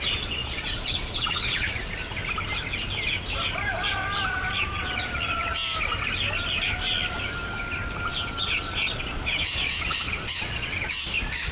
Soundscapes > Nature
Ambient of a village on a spring morning
A simple recording showcases the atmosphere and characteristics of rural areas in the early morning. The sound was recorded around 6:30 in the morning.
airplane, ambient, atmosphere, background, birds, calm, car, countryside, dawn, field-recording, insects, morning, nature, outdoor, outside, recording, rooster, rural, soundscape, spring, village, water